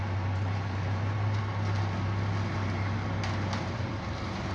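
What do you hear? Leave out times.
Diesel engine of a trailer-mounted concrete mixer pump running steadily, with repeated knocking and clatter from the machine.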